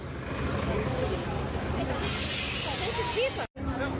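Diesel bus engine idling with a steady low hum and voices of a crowd around it. About two seconds in comes a loud hiss of compressed air from the bus's pneumatics, lasting over a second. The sound drops out for a moment near the end.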